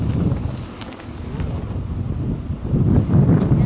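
Wind buffeting the camera microphone, a gusty low rumble that eases briefly about half a second in and builds again near the end.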